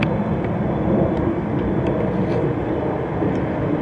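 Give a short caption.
Low, steady rumble of a CSX SD70MAC diesel locomotive's EMD two-stroke V16 engine, with wind on the microphone.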